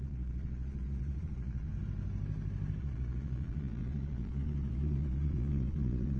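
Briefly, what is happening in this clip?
2021 Aprilia RSV4 Factory 1100's V4 engine idling through an Akrapovič exhaust.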